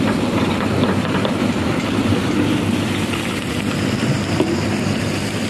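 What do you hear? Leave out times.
JCB 3DX backhoe loader's diesel engine running steadily under hydraulic load as the backhoe arm digs, with stones now and then clattering against the loader's bucket and the steel body of a tipper truck.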